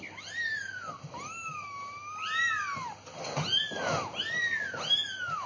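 Two-week-old kittens mewing over and over, high thin cries that each rise and fall in pitch, about ten in quick succession, with one longer drawn-out cry about a second in.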